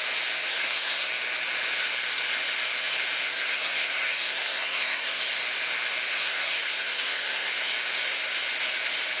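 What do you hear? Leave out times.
Machine-driven carbide-insert valve seat cutter spinning and milling the valve seat pocket in a Willys F-head's cast-iron block: a steady machine hum and whine with a constant cutting hiss.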